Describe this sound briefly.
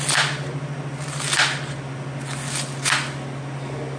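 Large kitchen knife slicing through a head of cabbage.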